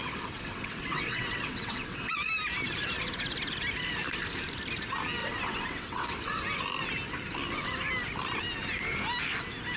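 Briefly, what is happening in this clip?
Wetland dawn chorus of many birds chirping and calling over the water.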